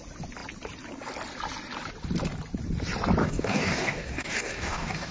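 Shallow water splashing and sloshing in several surges as a person thrashes about submerged beside a fishing spear pole.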